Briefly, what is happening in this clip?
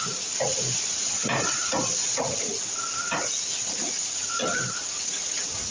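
Shredded chicken, green chillies and coriander sizzling in a frying pan on a gas burner while being stirred.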